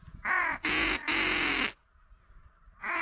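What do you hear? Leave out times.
Duck quacking.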